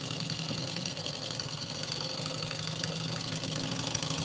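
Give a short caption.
Brand-new PM Research Peanut Rider model Stirling engine on its first run, its small mechanism clattering quickly.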